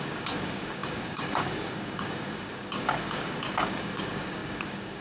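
Computer mouse clicking about ten times at uneven intervals, faint against quiet room tone.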